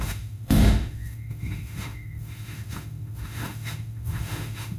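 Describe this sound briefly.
A soft mass of pizza dough thudding and slapping on a stone countertop as it is folded and rounded into a ball by hand: a series of irregular thuds.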